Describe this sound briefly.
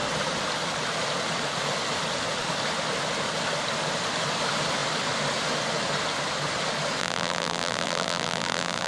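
Mountain stream running steadily, an even, unbroken rush of water.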